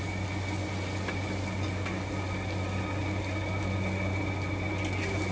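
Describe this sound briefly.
Metal spatula scraping and knocking against a wok during stir-frying, over a steady low hum.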